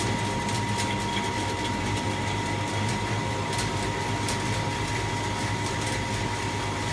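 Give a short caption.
Hydraulic power unit of a 60-tonne tensile testing machine running with a steady hum and a thin steady tone.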